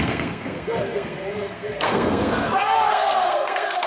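A nine-pin bowling ball lands on the lane and rolls with a low rumble, then about two seconds in crashes sharply into the pins, followed by voices.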